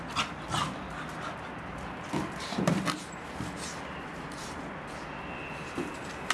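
Black Labrador Retriever puppy playing with a sock-covered plastic bottle on a string: scattered short knocks and scrapes as it grabs and bats the bottle, and a short puppy vocalisation about two and a half seconds in, the loudest sound. A steady background hiss runs underneath.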